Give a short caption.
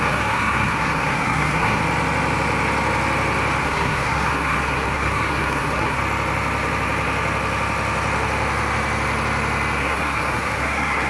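Crawler bulldozer's diesel engine running steadily.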